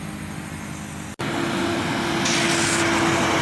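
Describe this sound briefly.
A few sharp taps of live fish flapping against a metal basin.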